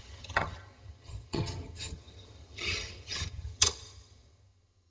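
Everyday objects rubbed, scraped and knocked as percussion in a piece for objects: a string of short scraping and rubbing strokes, one with a heavy low thud, then a sharp click, after which the sound stops abruptly.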